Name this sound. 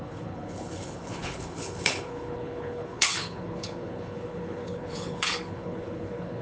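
faucet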